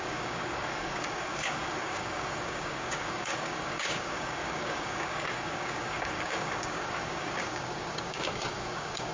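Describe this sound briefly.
Light, sharp clicks and taps at irregular intervals from handling and testing an opened CD player's mechanism, over a steady hiss with a thin high whine.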